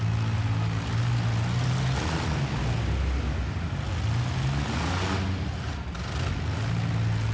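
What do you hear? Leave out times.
Demolition derby vans and pickup trucks with their engines revving hard.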